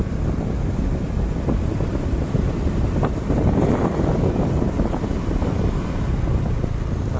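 Wind buffeting the microphone of a moving road vehicle: a loud, gusty rumble with the vehicle's running noise underneath.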